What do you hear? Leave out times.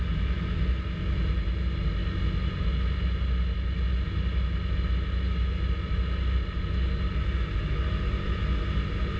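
Vespa GTS 300 ie scooter's single-cylinder four-stroke engine running steadily on the move.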